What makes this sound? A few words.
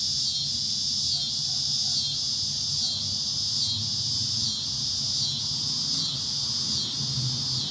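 insect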